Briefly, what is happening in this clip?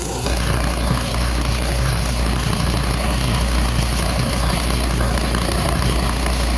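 Wood-Mizer LT15 portable sawmill running steadily.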